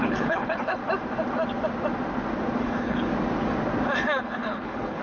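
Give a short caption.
Steady road and engine noise inside the cabin of a moving SUV.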